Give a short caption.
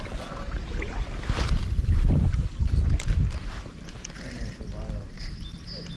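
A fish being played on a light spinning rod in a shallow stream: the spinning reel is cranked and water sloshes and splashes, over an uneven low rumble broken by scattered short clicks.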